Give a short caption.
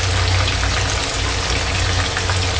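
Ikan parang (wolf herring) steaks frying in hot oil in a wok: steady sizzling with a dense, fine crackle, over a steady low rumble.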